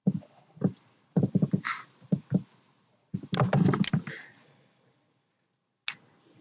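Computer mouse clicks and light knocks on the desk in short irregular bursts, busiest around three and a half seconds in, with one sharp single click near the end.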